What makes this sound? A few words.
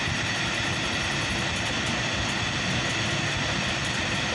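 background noise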